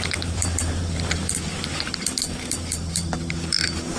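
Spinning reel and rod being worked while playing a hooked fish: irregular sharp mechanical clicks, over a low steady hum.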